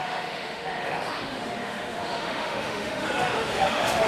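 Indistinct background chatter of spectators and officials in a large hall, steady and at a moderate level.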